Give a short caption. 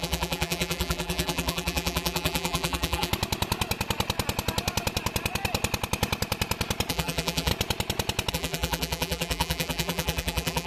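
Small diesel engine of a water pumpset running steadily, its exhaust giving rapid, even firing knocks as it pumps water.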